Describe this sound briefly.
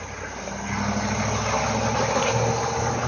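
Hummer H1's engine working at low speed under load as the truck crawls up a rock face.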